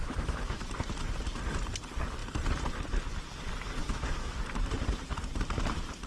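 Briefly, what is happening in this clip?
Mountain bike descending rocky singletrack: wind buffeting the camera mic and the tyres and bike rattling over rock.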